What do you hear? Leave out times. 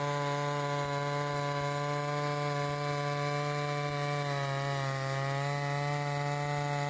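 Eskimo Stingray S33 ice auger's 33cc two-stroke engine running at full throttle, boring a 20 cm hole through about 75 cm of ice with blades never sharpened.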